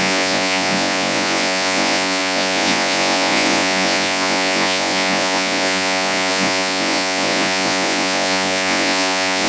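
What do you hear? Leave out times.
Steady rush of a fast-flowing stream.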